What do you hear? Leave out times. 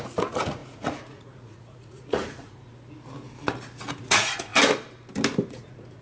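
A sealed trading-card box being unwrapped and opened by hand: plastic wrap tearing and crinkling, cardboard and a metal tin being handled, and a small blade cutting at the pack, heard as a string of short rustling bursts and clicks.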